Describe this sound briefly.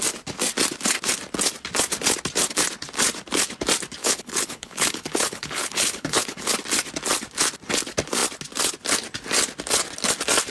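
Slime being poked, pressed and squeezed by hand, letting off sharp popping clicks as trapped air pockets burst.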